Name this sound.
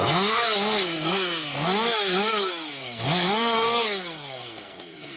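chainsaw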